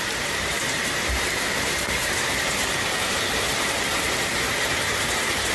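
A steady, even hiss of noise with a faint high tone in it, cutting off suddenly near the end.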